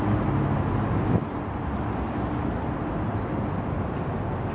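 Steady city street traffic noise, with a motor vehicle's engine hum that fades out after about a second and a half.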